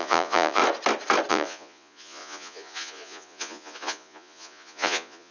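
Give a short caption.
Rapid runs of sharp clicks and clatter from hard parts being handled and worked by hand.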